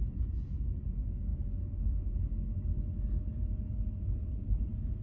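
Interior road noise of a car being driven: a steady low rumble from the engine and tyres on the road, with a faint steady hum above it.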